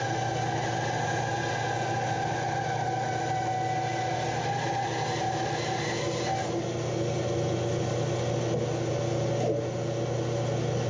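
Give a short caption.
Rikon bandsaw running steadily while its blade cuts through a thick block of wood.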